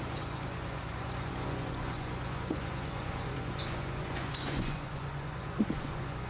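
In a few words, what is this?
metal tools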